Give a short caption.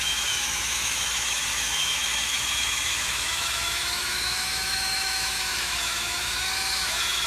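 Electric power saw cutting into a tree trunk.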